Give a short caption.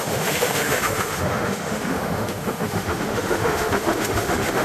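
Garden hose spray gun spraying water onto an inflatable hot tub and the patio.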